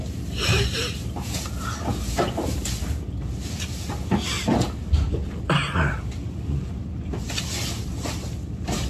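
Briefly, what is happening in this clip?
Close-up eating sounds from roast duck and rice eaten by hand: chewing and lip smacking.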